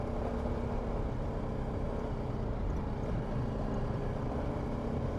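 BMW G310 GS motorcycle's single-cylinder engine running at a steady low speed as the bike rolls along, over a constant low rumble.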